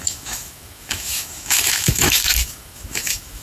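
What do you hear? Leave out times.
Footsteps crunching on dry fallen leaves and loose stones.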